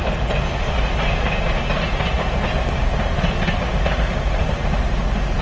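Narrow-gauge (891 mm) electric multiple unit rolling slowly away over snowy points: a steady low rumble of wheels on rail with a few faint clicks from the rail joints.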